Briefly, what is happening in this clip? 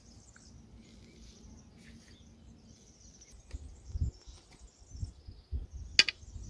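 Small birds chirping and singing, with low gusts of wind on the microphone and a few sharp clicks.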